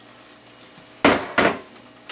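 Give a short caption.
Kitchenware clattering at the stove.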